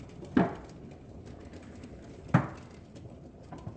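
Two short, dull knocks about two seconds apart, over faint kitchen room sound.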